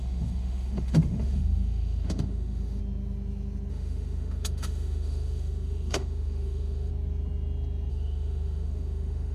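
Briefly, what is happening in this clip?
Car engine and road noise heard from inside the cabin while driving. The engine note shifts a few times.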